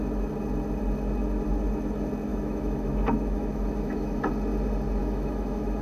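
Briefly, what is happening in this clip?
Steady electrical hum and low rumble in the cab of an electric narrow-gauge train standing still.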